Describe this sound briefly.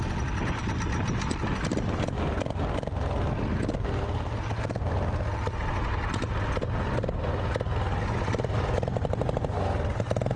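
The 212 cc gas engine of a motorized bicycle running steadily while under way, mixed with wind rushing over the microphone.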